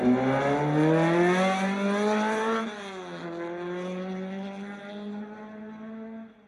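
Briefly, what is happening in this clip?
Car engine revving up under acceleration, its pitch climbing steadily.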